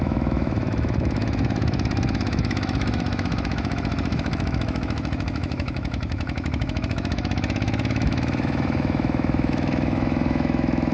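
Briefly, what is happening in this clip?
A power tiller's single-cylinder diesel engine running under load while the machine is worked through deep paddy mud. Its speed sags and picks up again several times.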